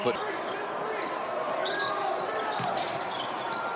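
Court sound of a basketball game in a largely empty arena: a ball bouncing on the hardwood floor amid the hall's steady background noise and faint voices.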